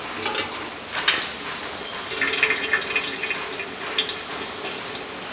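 Used engine oil dripping and trickling from a Mazda 3's spin-on oil filter and its mount as the filter is unscrewed by hand, with scattered light clicks and knocks.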